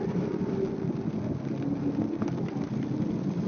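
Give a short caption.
A motor engine runs nearby, its pitch rising and falling a few times.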